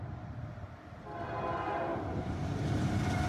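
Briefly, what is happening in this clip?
Freight locomotive's several-note air horn blowing long blasts as the train comes on.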